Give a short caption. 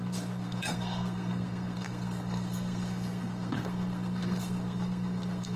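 Dishes being handled during a meal: scattered sharp clinks and knocks of a glass bowl and plate on the table, over a steady low hum.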